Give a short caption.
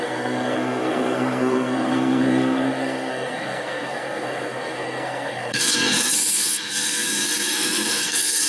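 Sandpaper held by hand against a wooden baluster spinning on a wood lathe.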